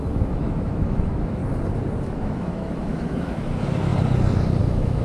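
City street noise: a steady low rumble of traffic, swelling about four seconds in.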